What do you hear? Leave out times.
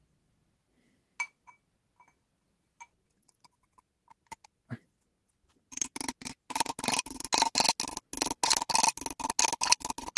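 Metal parts clicking and rattling in the hands as brass rods and gear-shaped collars are fitted onto a metal cylinder. A few scattered clicks come first.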